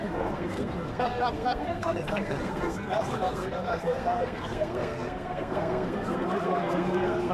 Athens. Protesters taking nationalists to task - 06.05.2010
Περιφέρεια Αττικής, Ελλάδα, European Union